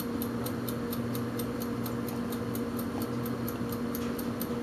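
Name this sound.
ticking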